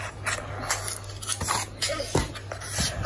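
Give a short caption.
Paper cutouts being slid and tapped over a laptop keyboard: an irregular run of scrapes and light clicks, over a steady low hum.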